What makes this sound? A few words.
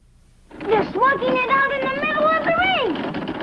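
children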